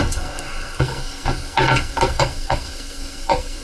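Irregular clicks and clinks of kitchen utensils and dishes being handled, with a quick run of knocks about one and a half seconds in.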